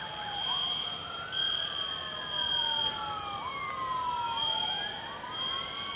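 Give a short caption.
A building fire alarm sounding a high beep over and over.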